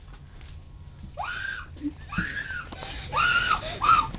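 A person screeching in short, high, parrot-like squawks, four in a row about a second apart beginning about one and a half seconds in, each rising and then dropping in pitch. A sharp knock comes near the end.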